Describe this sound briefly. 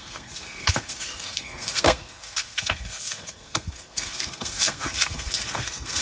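Stones knocking and clacking together, with soil and grit scraping, as loose stone and earth are worked by gloved hands in a trench.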